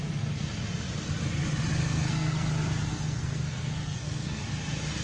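A motor engine running steadily in the background, a low even hum.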